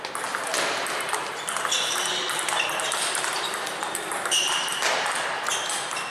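Table tennis ball bouncing off paddles and table during a rally: a quick, irregular series of short, sharp pings.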